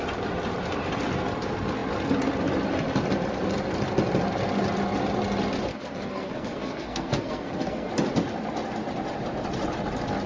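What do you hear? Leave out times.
N gauge model trains running: the steady whirr of small electric locomotive motors and wheels rolling on the track, with scattered sharp clicks.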